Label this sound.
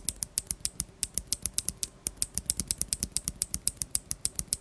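keyboard switch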